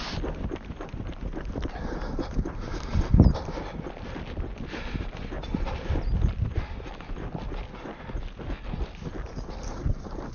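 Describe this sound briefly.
Hoofbeats of a ridden three-year-old gelding moving over dry grass and a dirt track: a run of irregular footfalls.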